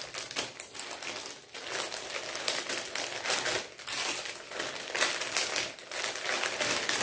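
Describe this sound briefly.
Packaging crinkling and rustling as it is handled and opened, an irregular run of crackles with a few short pauses.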